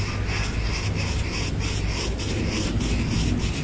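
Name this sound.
pencil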